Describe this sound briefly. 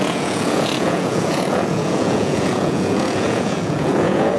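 Several vintage racing motorcycle engines running together, their throttles blipped so the overlapping engine notes keep rising and falling, with wind noise on the microphone.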